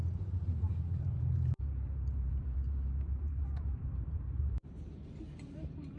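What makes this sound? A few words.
wind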